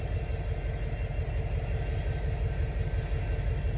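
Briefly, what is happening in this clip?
BNSF GP60M-3 diesel locomotive running steadily, a low rumble with a faint steady hum over it.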